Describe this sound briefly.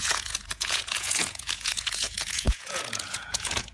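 Foil wrapper of a Magic: The Gathering booster pack being torn open and crinkled by hand, with one sharp snap.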